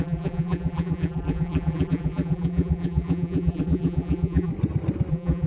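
Small boat's engine idling with a quick, even chugging beat.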